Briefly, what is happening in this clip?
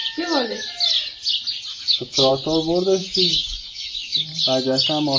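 Many small birds chirping nonstop, a steady high twittering chorus, with people's voices talking in short spells over it.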